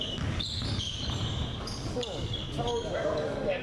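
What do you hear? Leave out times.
Live basketball play in a large, echoing gym: a basketball dribbled and bouncing on the hardwood court, with sneakers squeaking and players calling out.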